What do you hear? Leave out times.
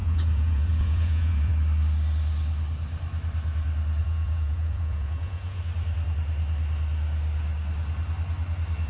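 Diesel-electric freight locomotive running close by.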